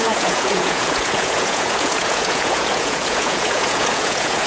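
Small stream of water running steadily over a mossy bank, an even rushing and trickling.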